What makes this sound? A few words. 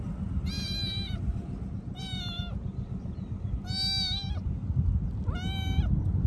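kitten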